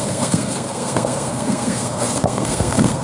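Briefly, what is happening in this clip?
Distant, indistinct voices of players training on a field, with scattered sharp thuds and smacks from the drills.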